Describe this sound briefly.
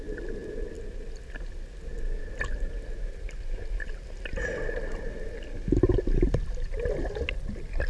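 Underwater ambience heard from below the sea surface: muffled water movement and gurgling with scattered small clicks and a faint steady high tone.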